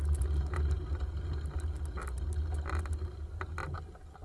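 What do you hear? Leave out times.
Bicycle riding over a rough path, heard through a handlebar-mounted camera: a steady low rumble with constant small rattles and clicks.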